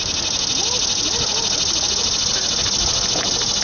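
Insects trilling in the surrounding grass and trees: a steady, high, fast-pulsing chorus, with faint voices of the waiting crowd.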